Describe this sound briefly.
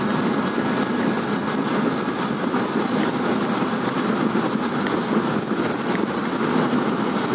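Steady running noise of a moving passenger train, heard from inside the coach beside a barred window.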